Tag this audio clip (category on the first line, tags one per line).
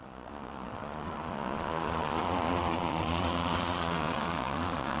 Soundscapes > Urban
car
vehicle
traffic